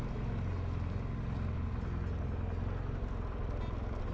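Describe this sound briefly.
BMW R1200GS flat-twin (boxer) engine running steadily at low speed through a loud exhaust.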